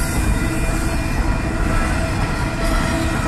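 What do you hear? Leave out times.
Double-stack container freight train rolling past.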